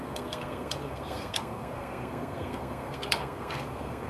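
Scattered light metal clicks of an Allen wrench working the bolts of a trailer trimmer-rack mount as it is tightened down, with a sharper click a little after three seconds in and two more at the end.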